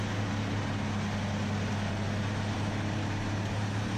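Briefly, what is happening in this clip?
Bandit wood chipper's engine running under load as a grapple loader feeds brush into it, over a constant noise of chipping.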